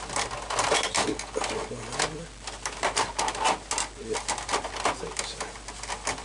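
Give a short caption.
Hard plastic casing of an Epson R265 printer being pressed and worked into place by hand, making a series of irregular clicks and knocks as the cover is fitted back over its pegs and clips.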